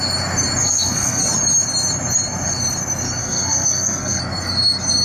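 Tracked bulldozer's diesel engine running steadily at a distance while it pushes sand, a low even hum with a steady high-pitched whine above it.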